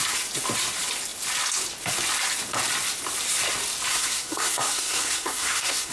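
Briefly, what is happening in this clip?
Gloved hands mixing and squeezing fish paste with sauces and curry paste in a plastic tub: a run of soft, irregular mixing noises, a few of them louder.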